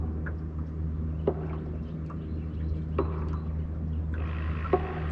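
A steady low hum with three sharp clicks spaced a second and a half or more apart.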